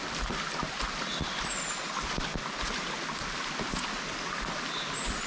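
A shallow, clear mountain river running over stones and boulders, with a steady rushing, and footsteps on the riverside path clicking every half second or so.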